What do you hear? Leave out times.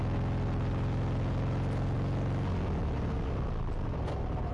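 Harley-Davidson Sportster 1200's V-twin engine under way with wind noise.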